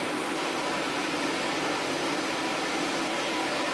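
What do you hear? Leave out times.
Welded steel tube roll forming mill running: steady machine noise with a low hum.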